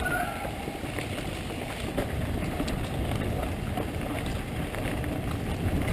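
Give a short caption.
Mountain bike riding down a rough dirt singletrack: wind buffeting the microphone, tyres rolling on dirt, and the bike rattling over bumps with scattered knocks.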